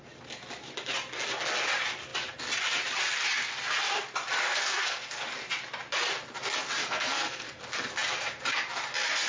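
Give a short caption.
Latex twisting balloons being rubbed and twisted by hand: squishy rubber squeaks and rubbing that come and go.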